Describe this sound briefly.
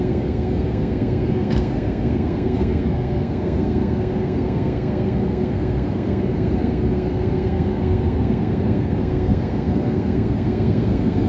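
VR Sm3 Pendolino electric train arriving and running past close by, its rumble and wheel noise growing steadily louder as it nears.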